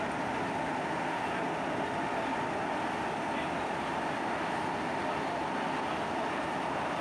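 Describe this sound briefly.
SMRT C151 metro train running steadily at speed, heard from inside the carriage: an even rumble and roar of wheels on rail and the running gear, with no change in pitch or speed.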